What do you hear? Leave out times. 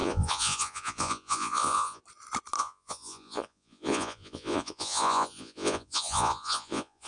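A person chewing and crunching a crunchy beige food right up against a clip-on microphone.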